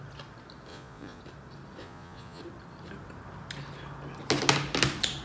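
Clear plastic serving platter being handled and moved, giving light clicks and crackles, with a cluster of sharper clicks near the end. A faint steady low hum runs underneath.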